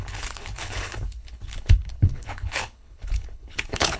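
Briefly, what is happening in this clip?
Foil-wrapped trading card packs being handled and unpacked from their box: irregular crinkling and tearing of the wrappers, with dull knocks of the packs and box on the table.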